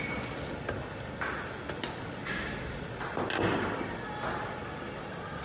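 Handheld stainless steel can opener being cranked around the rim of a tin can: light metallic clicks and creaks. A louder clatter comes about three and a half seconds in, as the opener comes off the can and is set down on the tabletop.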